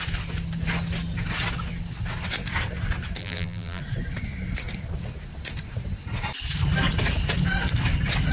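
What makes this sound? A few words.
scissors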